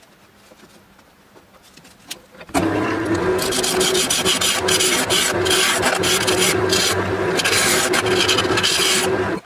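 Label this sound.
wood lathe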